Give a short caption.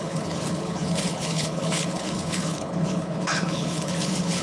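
Vinyl food-service gloves rustling while potato croquette balls are rolled in rice flour in a steel bowl and set down on a tray, over a steady low kitchen hum.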